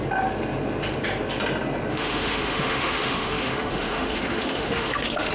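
Water poured from a plastic bottle into a pot of raw chicken pieces, a steady splashing pour starting about one and a half seconds in. Before it, a few light clicks, and a sharp click near the end.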